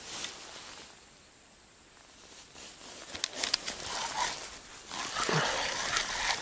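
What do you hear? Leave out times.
Water trickling and splashing at the edge of a river in flood, with scattered small knocks and clicks.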